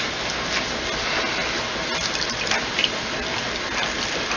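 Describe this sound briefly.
Herbal infused oil dripping and trickling into a mesh strainer and steel bowl as a cloth bag of steeped herbs is wrung out by hand, a steady patter with small irregular ticks: the oil being strained from the herbs.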